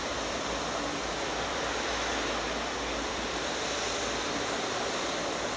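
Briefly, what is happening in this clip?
Rolls-Royce Trent jet engines of a Boeing 777-200ER taxiing past at idle thrust: a steady roar.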